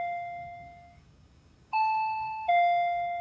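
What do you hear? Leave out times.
A sharp click.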